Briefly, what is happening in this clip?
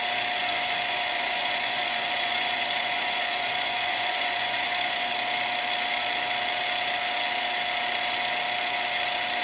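Conn Stroboconn 6T strobe tuner's motor running steadily in motor warm-up mode: a continuous hum with a few steady whining tones, while its tuning-fork oscillator has not yet started.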